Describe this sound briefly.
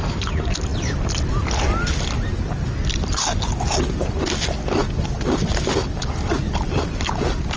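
A person biting and chewing crisp fried pastry eaten by hand, giving irregular crunches with a few louder ones.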